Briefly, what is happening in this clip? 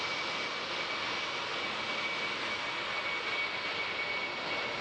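Boeing 747-400's four turbofan engines at takeoff thrust, a steady jet roar through the takeoff roll and climb-out.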